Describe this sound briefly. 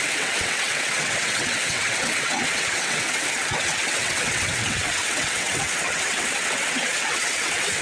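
Heavy rain with hail pelting down: a steady, dense hiss of downpour.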